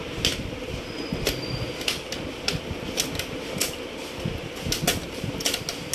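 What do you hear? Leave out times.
Plastic snap clips of an HP EliteBook 840's screen bezel clicking as the bezel is prised off by hand.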